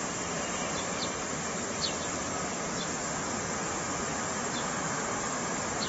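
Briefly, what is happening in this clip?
Steady outdoor ambience: a constant high insect drone over a low, even hum, with about six short, falling bird chirps scattered through it.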